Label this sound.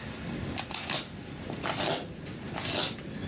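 knife cutting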